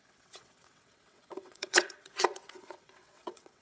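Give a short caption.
A metal spoon scraping and tapping a ground spice paste out of a plastic blender jar into a stainless steel pot of leaves: a string of separate sharp clicks and knocks.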